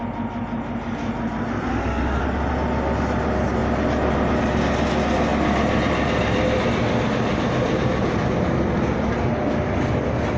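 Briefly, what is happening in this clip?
G22CU-2 diesel locomotive passing with its engine running in a steady low drone.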